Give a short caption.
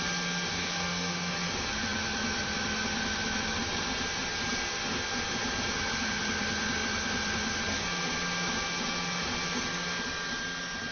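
Voron 2.1 CoreXY 3D printer printing: its stepper motors hum in steady tones that change pitch with each move of the toolhead, over a steady whir.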